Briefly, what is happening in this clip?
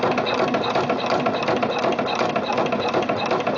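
Singer Quantum Stylist 9960 sewing machine stitching with a ruffler attachment fitted, which pleats the fabric on every stitch: the motor runs steadily under a rapid, even ticking of needle and ruffler.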